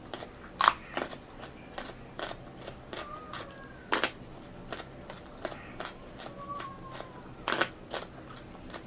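Raw carrot being bitten and chewed: sharp crunches, the loudest about half a second in, in the middle and near the end, with smaller crackling crunches of chewing between.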